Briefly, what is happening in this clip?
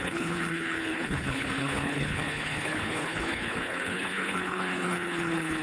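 Engine of a Toyota Racing Series single-seater race car heard onboard at racing speed, its revs repeatedly climbing and falling through the gears and corners.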